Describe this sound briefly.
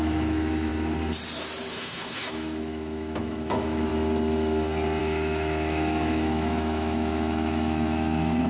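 Langmuir MR-1 CNC mill spindle running steadily with several held tones as an end mill cuts 8670 carbon alloy steel under flood coolant.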